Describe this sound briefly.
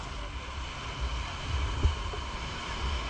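Wind buffeting the microphone in uneven gusts, over the steady wash of surf breaking on the beach.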